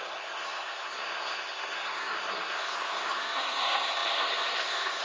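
Model train running along the layout track: a steady rushing of wheels and motor that grows louder from about three seconds in, peaking as the locomotive and its cars pass close by.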